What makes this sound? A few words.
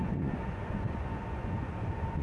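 jet engine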